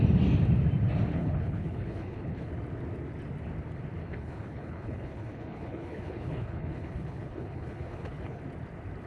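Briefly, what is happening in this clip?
Freight train of tank cars rolling across a steel truss bridge, a steady low rumble.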